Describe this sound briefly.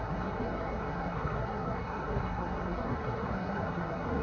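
Steady rumble and hiss of a car cabin while the car idles in a queue.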